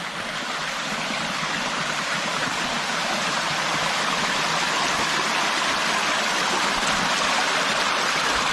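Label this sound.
stream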